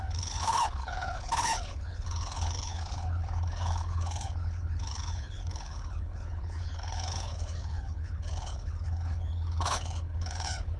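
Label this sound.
sandhill crane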